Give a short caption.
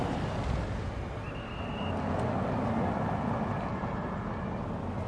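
Cars and motorcycles of a police-escorted motorcade driving past in city traffic, their engine and tyre noise swelling as each vehicle passes.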